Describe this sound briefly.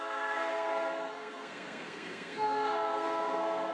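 South Shore Line electric commuter train sounding its horn for the grade crossing in a series of long chord blasts with one short one.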